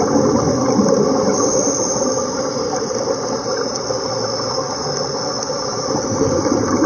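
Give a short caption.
Underwater recording: a steady rushing, bubbling noise from air streaming out of helmet-diving helmets.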